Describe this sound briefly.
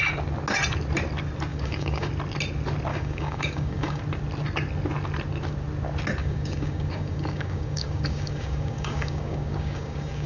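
Close-up chewing and biting of food. A few sharp clicks.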